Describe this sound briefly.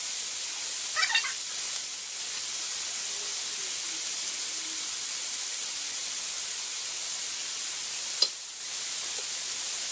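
Carrot sticks and mushrooms frying in oil in a nonstick pan: a steady sizzling hiss, broken by a few clicks.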